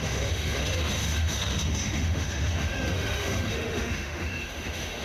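Loaded CSX coal hopper cars rolling past close by: a heavy, steady rumble of steel wheels on rail with rattle and clatter from the cars, easing a little near the end.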